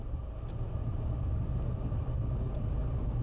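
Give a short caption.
Single-engine light aircraft's propeller engine running steadily at low power through the final approach and landing, heard from inside the cockpit.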